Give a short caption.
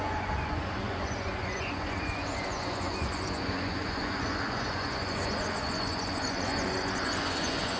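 DB class 628.2 diesel multiple unit running slowly past, its diesel engine rumbling steadily under running noise.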